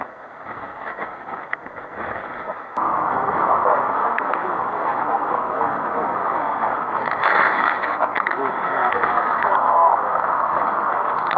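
A steady rushing noise that starts abruptly about two and a half seconds in, with indistinct voices faintly over it.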